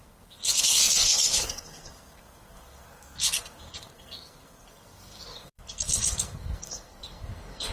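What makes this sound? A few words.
goldfinch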